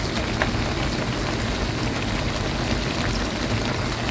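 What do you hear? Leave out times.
Snow peas and sausage sizzling steadily in a frying pan as they are stir-fried.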